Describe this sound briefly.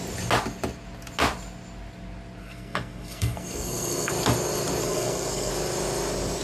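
Aluminium chassis of a homebuilt regenerative radio being handled and turned over on a workbench: a string of sharp metallic knocks and clicks, with stretches of rubbing and scraping, over a faint steady low hum.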